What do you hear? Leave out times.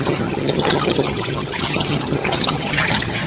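Wind on the microphone and small waves lapping against a rocky embankment, with a few light clicks from handling.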